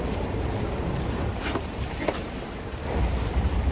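Wind buffeting the microphone and water washing around a sportfishing boat, over a steady low rumble that gets louder about three seconds in.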